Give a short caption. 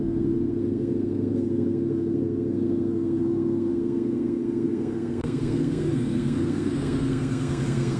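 Cammed 1996 Mustang GT 4.6 L V8 with long-tube headers, an off-road H-pipe and Borla S-Type mufflers, idling steadily.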